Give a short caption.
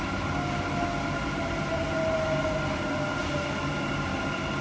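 Dubai Metro train running, heard from inside the carriage: a steady low rumble with a constant electric whine.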